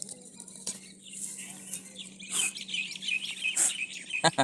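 Birds chirping, with a metal blade scraping and knocking against a halved coconut shell as the white flesh is pried out, ending in a quick run of sharp knocks.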